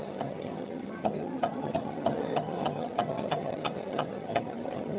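Rapid sharp knocks, about three a second, as a large snakehead is hacked and pressed through on a curved floor-mounted boti blade. Voices murmur behind.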